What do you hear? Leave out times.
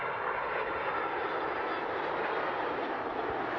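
Airliner engines running steadily: a loud, even rushing noise with a faint high whine through it.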